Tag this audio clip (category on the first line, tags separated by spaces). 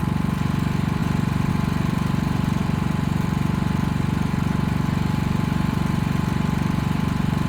Sound effects > Other mechanisms, engines, machines
diesel generator machine